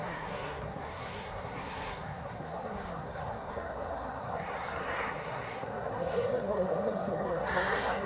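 Crows cawing, a string of short harsh calls every second or so over a steady background hiss, with a thin whistle near the end.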